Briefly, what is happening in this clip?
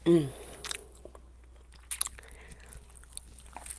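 Close-miked mouth and drinking sounds from a person drinking out of a plastic cup.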